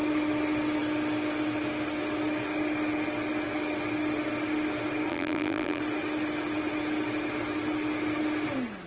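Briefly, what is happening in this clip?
Red Vitamix E310 blender blending a jug of vegetables, fruit, almond milk and ice into a smoothie.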